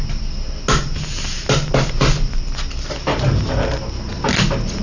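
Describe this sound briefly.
Trading cards being handled and laid out on a table: scattered light clicks and rustling, with a few dull knocks.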